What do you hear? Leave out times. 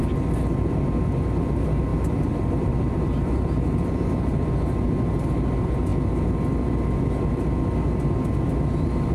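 Airliner cabin noise in flight: a loud, constant rumble and rush of air with a thin, steady whine running through it.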